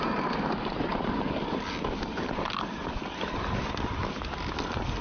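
Mountain bike rolling over a loose, stony trail: tyres crunching on gravel, with frequent clicks and knocks from the bike rattling over the rocks.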